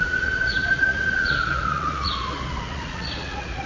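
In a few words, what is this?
siren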